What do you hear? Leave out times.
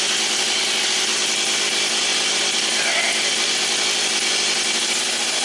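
Stihl MS260 two-stroke chainsaw running after its no-start fix.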